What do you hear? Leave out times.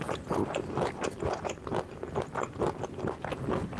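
Close-miked chewing of a mouthful of chilled pigs' feet and crisp vegetables.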